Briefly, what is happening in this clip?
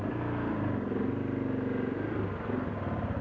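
Dirt bike engine running as the bike pulls away and rides off.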